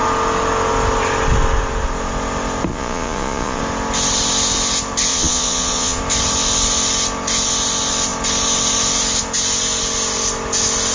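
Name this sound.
spray gun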